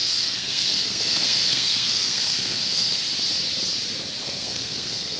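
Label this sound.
rocket venting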